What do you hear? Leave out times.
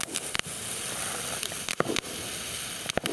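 A consumer firework fountain from a TNT assortment burning.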